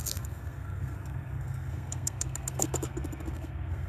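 Clicks and light rattling of a wire-mesh live trap being handled, with a quick run of clicks a little past the middle, over a steady low rumble.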